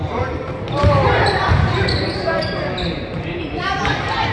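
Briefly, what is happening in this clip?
Basketball game in a gym: the ball bouncing on the hardwood court, with shouts from players and spectators echoing in the hall.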